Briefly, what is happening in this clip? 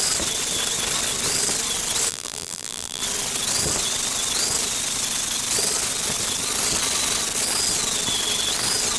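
Angle grinder running with an abrasive disc against the metal hub of a wooden cart wheel. Its high motor whine steps briefly up in pitch again and again as the disc is eased off and pressed back onto the metal.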